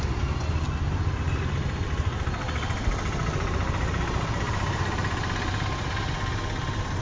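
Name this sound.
motorcycle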